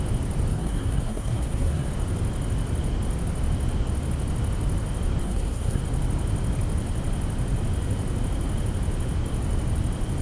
Pasamos un fin de semana super bonito de retiro. De noche, con mi hermana como asistenta de sonido... nos sentamos en un buda de piedra a oscuras a grabar los sonidos nocturnos de la finca rodeada de pinares y bosque... grillitos en un lugar mágico lleno de buena energía.
Ávila, Castilla y León, España, 11 July 2021